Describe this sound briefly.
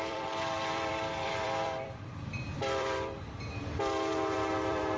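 CSX freight train's diesel locomotive air horn sounding at a grade crossing: two long blasts, a short one and a long held one, which is the standard crossing signal.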